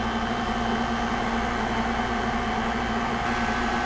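KitchenAid Classic stand mixer running at moderate speed with a steady motor hum, beating a runny mix of heavy cream, chocolate powder and condensed milk in its steel bowl.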